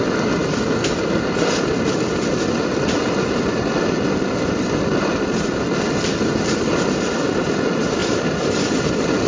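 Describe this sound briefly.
Portable gas camping stove burner running steadily under a kettle, an even roar at a constant level. Scattered small clicks of items being handled over it.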